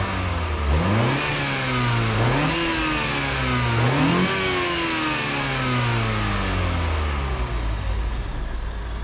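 BMW 120i's 2.0-litre turbocharged inline-four, heard from the open engine bay, revved about four times: the pitch climbs quickly and drops back with each blip. After the last blip it sinks slowly back to idle.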